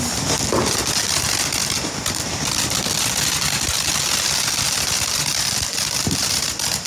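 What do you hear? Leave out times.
A "Cool Cat" ground fountain firework spraying sparks with a steady hiss.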